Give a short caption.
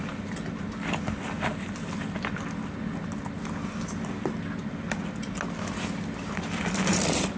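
A Welsh corgi gnawing a rawhide chew.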